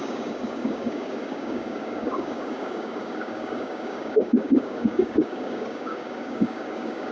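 Steady wind and road rush from a motorcycle ride, heard through the rider's wireless mic, muffled and even. A quick run of short dull thumps comes about four and a half seconds in, and one more near the end.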